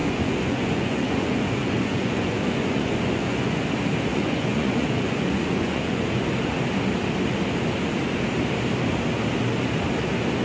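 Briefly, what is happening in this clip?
Indian Railways LHB passenger coaches rolling past along a platform as the train pulls in: a steady rumble of wheels on rail.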